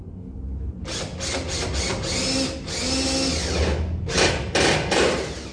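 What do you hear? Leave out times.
Cordless drill/driver running in short bursts as screws are driven into a door frame, the motor whining as it spins up and slows down.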